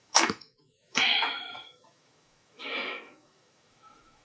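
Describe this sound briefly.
A person's short non-speech vocal noises.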